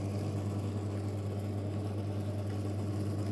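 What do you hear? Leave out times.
Rollo Elf model lathe running under power, driven through its Sturmey-Archer three-speed hub gear and gear-driven leadscrew: a steady machine hum that holds the same pitch and level throughout.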